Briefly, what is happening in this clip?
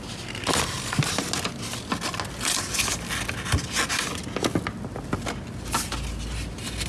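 Paper backing sheet of edible silver leaf (varq) rustling and crinkling as it is handled and pressed down by hand. It comes as a string of short scratchy rustles.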